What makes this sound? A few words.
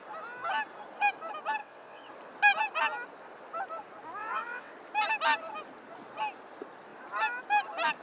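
goose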